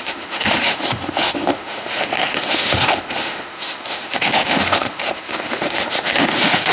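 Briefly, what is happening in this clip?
A blade scraping and slicing through packing tape on a cardboard shipping box, with crinkling and crackling of tape and cardboard.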